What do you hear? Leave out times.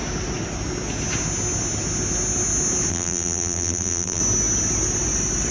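Diesel engine of a loaded steel river cargo barge passing close by, a steady low drone with a hum that grows slightly louder as it nears. A constant high-pitched insect drone runs over it.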